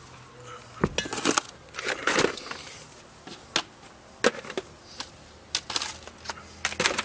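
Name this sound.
objects handled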